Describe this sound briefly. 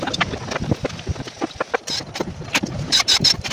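Knocks, bumps and scrapes of a plywood wardrobe carcass and loose boards being handled and tipped over.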